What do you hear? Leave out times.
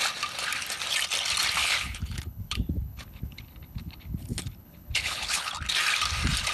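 Wet clam shells clattering and clinking against one another as a hand stirs and sifts through a heap of them in a steel basin.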